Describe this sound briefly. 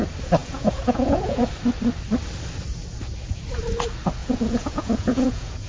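Chickens clucking softly: many short, low clucks scattered throughout from hens and a rooster feeding on grass.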